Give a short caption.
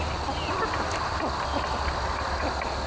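A flock of hens feeding in dry grass.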